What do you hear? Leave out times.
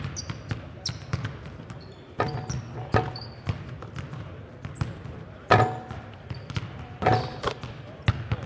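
Basketballs bouncing on a hardwood gym floor during warm-ups: irregular thuds from several balls, with short high squeaks of sneakers and a murmur of voices in the large hall.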